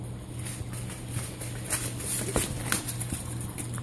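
Italian greyhound walking in dog boots on a hard floor: an irregular patter of soft footfalls, over a steady low hum.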